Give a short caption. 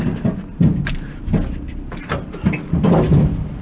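Knocks and scraping of an old General Electric appliance's sheet-metal cabinet as it is heaved into a car's hatch, a series of about eight irregular bangs.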